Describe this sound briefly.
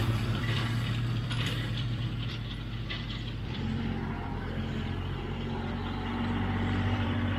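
Kioti CK3510SE compact tractor's diesel engine running under load while driving a flail mower through grass, its note shifting a few times. A steady whine joins in late on.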